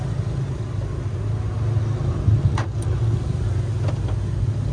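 Steady low engine rumble, with a sharp click a little under three seconds in and a fainter one about a second later.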